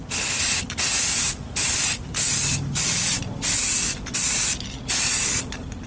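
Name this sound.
spray can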